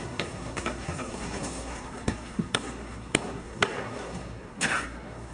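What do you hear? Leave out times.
Scattered thuds and knocks of sneakers and a body hitting a hardwood floor as a man tumbles and lands, over a steady low hum.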